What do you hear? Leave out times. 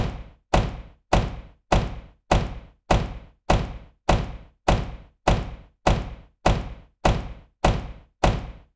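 Car door slamming shut with a solid thunk.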